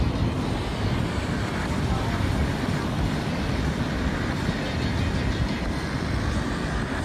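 Wind gusting over the microphone in a restless low rumble, over the steady hiss of breaking surf.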